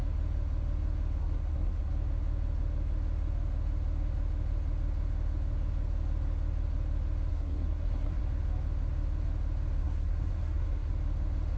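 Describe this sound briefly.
Rollback tow truck's engine idling steadily, a constant deep hum.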